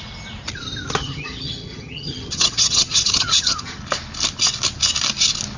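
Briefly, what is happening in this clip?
Small birds chirping and calling.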